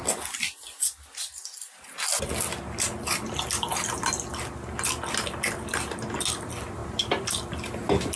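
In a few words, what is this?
beer pouring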